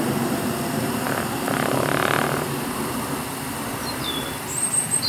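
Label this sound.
hum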